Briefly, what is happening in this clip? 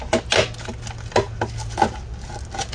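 Hard plastic casing of an external hard-drive enclosure clicking and knocking as hands slide and press its parts together: a handful of sharp clicks.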